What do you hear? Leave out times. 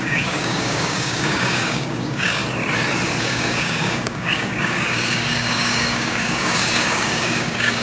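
Radio-controlled monster truck driving and turning, its motor pitch rising and falling as it speeds up and slows.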